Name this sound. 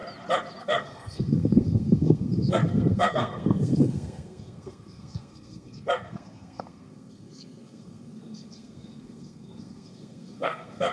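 dog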